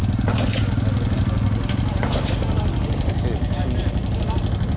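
ATV engine running steadily with a low, fast-pulsing exhaust note, plus a couple of short clicks or knocks about a half and two seconds in.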